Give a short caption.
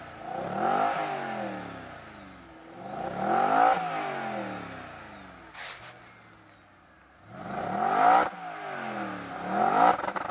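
Audi RS5's 4.2-litre V8 blipped through its optional sport exhaust, about six sharp revs that rise and fall back.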